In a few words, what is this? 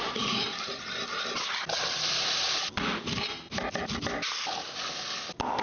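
knife chopping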